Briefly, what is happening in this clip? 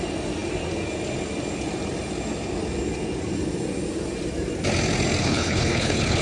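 Steady running noise of a Boeing 737-500 airliner's CFM56 jet engines, with a faint high whine.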